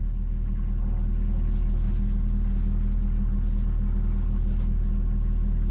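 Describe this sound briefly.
Diesel engine of a work machine, just started, running steadily at an even pitch.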